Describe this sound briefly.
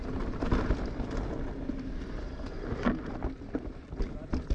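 Mountain bike riding over a loose, rocky trail: tyres rolling and knocking on rocks and the bike rattling, with many sharp knocks throughout.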